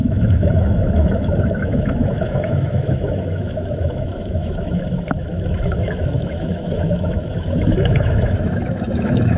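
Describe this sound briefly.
Scuba breathing heard underwater: a constant low rumble of exhaled regulator bubbles.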